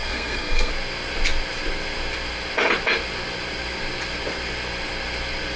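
A few light clicks and knocks as objects are handled, the loudest a quick run of three or four clicks about two and a half seconds in, over a steady low room hum.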